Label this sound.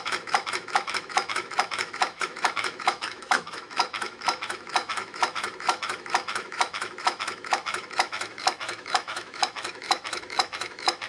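Stirling engine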